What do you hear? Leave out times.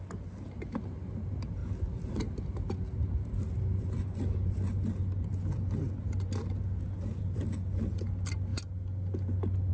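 Channel-lock pliers scraping and clicking against a painted copper pipe, chewing the paint off in irregular strokes.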